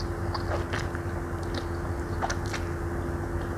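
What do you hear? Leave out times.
Close-miked eating of Samyang Rose instant noodles.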